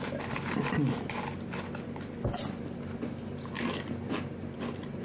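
Potato chips being bitten and chewed, with short crisp crunches scattered through; a throat is cleared about half a second in.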